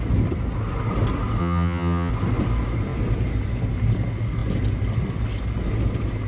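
Steady low rumble of a moving car's engine and tyres on the road, heard from inside the car.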